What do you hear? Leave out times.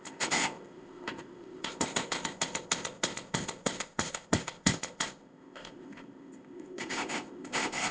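A ratchet wrench tightening the centre bolt of a flywheel puller on a Briggs & Stratton engine flywheel.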